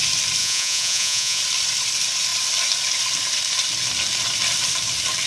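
Masala-marinated fish fillet sizzling steadily in hot oil as it shallow-fries in a frying pan.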